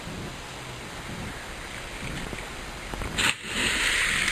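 A person jumping off a bridge into lake water: a sudden loud splash about three seconds in, lasting about a second and cutting off abruptly.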